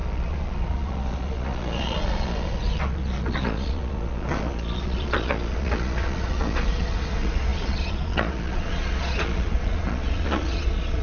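Hitachi 120 hydraulic excavator's diesel engine running steadily while digging, with scattered short knocks and clanks as the bucket works through the mud of the ditch.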